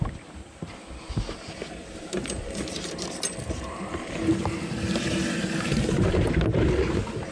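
Knocks, clicks and rustling of people moving about and handling gear on a bass boat's carpeted deck, over a steady low hum that grows stronger in the second half.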